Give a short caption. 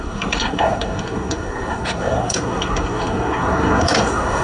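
Scattered, irregular metal clicks and ticks from tightening the blade-wheel jacking bolt on a bandsaw mill with a wrench.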